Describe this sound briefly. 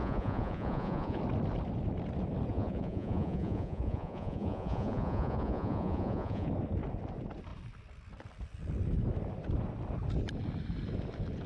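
Mountain bike descending a rough dirt trail, its tyres rumbling and the bike rattling over roots and rocks, with wind buffeting the helmet camera's microphone.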